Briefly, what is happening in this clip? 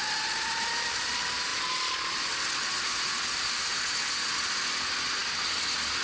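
Racing kart's single-cylinder Honda GX270 four-stroke engine under race load.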